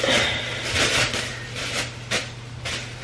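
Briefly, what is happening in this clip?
Plastic bag crinkling and rustling as it is handled, in irregular bursts.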